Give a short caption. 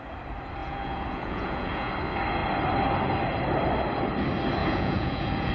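Boeing 787-8 Dreamliner's twin jet engines at climb thrust just after takeoff.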